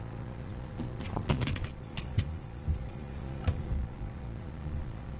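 Pneumatic framing nailer driving nails into lumber: several sharp cracks, a quick cluster about one and a half seconds in and single shots after, over a steady low machine hum.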